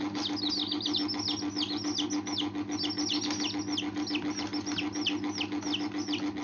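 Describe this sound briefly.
Baby chicks peeping.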